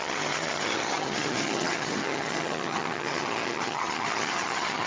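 A pack of pit bikes' small four-stroke engines running hard together in a dense, steady blend of engine noise, with no single bike standing out.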